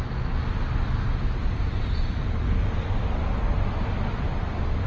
Construction Sound, Birds sound, Traffic Sound, Environmental sounds
Please turn up the volume
Binaural recordings, Zoom H4n+ Soundman OKM II
24 February, ~14:00